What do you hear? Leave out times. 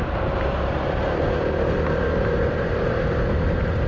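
Wind buffeting the microphone while riding through city traffic, with vehicle engines and road noise underneath.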